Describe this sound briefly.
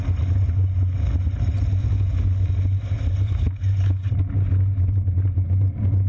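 Loud, steady low rumble of a bicycle riding over wet pavement, the road vibration carried up the seat post into the mounted GoPro Hero 2 camera.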